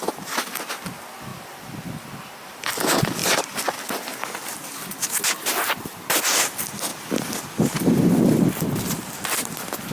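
Footsteps on rough ground, irregular, with louder scuffs about three seconds in and again about six and a half seconds in.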